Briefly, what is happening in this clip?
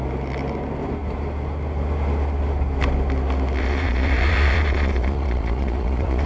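Car interior driving noise heard from behind the windscreen on a wet road: a steady low engine and road rumble with tyre hiss from the wet tarmac.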